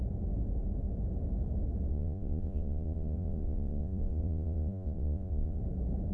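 Steady low rumble of a vehicle's engine and tyres on the road, heard from inside the cab while driving.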